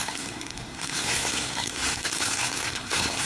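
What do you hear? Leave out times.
Clear plastic packaging bags crinkling and rustling in irregular bursts as vacuum cleaner parts are pulled out of them, with a few sharp clicks of plastic parts being handled.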